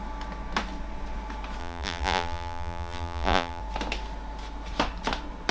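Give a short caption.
About nine light clicks and taps, spread irregularly, over a steady hum.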